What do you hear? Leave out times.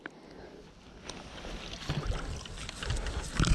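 Close rustling of clothing and a landing net on grass right at the camera.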